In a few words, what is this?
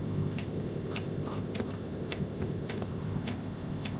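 clock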